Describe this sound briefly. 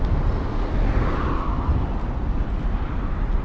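Roadside traffic noise heard from a moving bicycle: a steady low rumble of wind and road noise, with vehicles passing several times.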